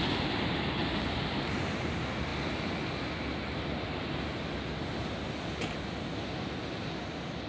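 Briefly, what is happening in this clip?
Vehicle noise.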